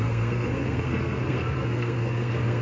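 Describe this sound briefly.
Ford 420 tractor-loader-backhoe's engine running steadily while it digs a trench, with a few short sharp knocks.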